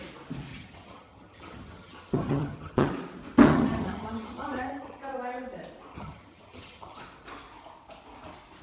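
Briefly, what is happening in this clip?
A dog searching among cardboard boxes on a tiled floor for a hidden scent, with scattered sharp knocks and scuffs as it noses and bumps the boxes.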